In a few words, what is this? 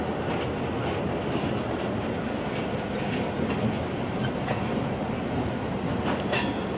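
freight train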